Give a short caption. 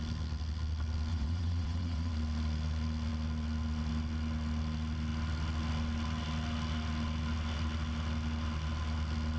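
Piper Pacer's piston engine and propeller running at takeoff power, a steady drone with some wind noise.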